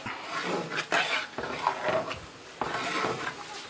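Large metal spatula stirring thick, wet masala in a big metal cooking pot. It scrapes through the mix and knocks against the pot in irregular strokes about every half second.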